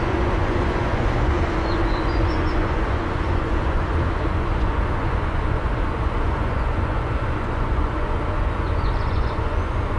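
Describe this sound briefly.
EP1M AC electric locomotive pulling a passenger train slowly out of the station: a steady low rumble.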